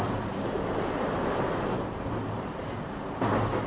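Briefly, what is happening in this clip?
Running noise of a JR West 321 series electric train heard inside the car.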